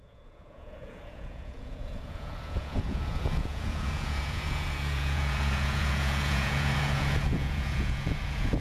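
UTA TRAX light rail train running past close by on snow-covered track: its rumble builds over the first few seconds, then a steady low electric hum with a wash of wheel-on-rail noise and a few knocks, dropping away near the end.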